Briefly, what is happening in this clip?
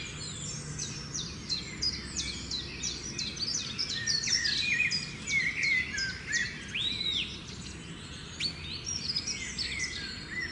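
Busy birdsong: many small birds chirping and trilling in quick, overlapping phrases, over a faint low hum.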